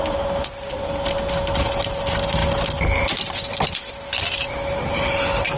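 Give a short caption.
Worm-drive hose clamp being fitted and tightened with a screwdriver around a car's steering column: scattered light clicks and scrapes over a faint steady hum.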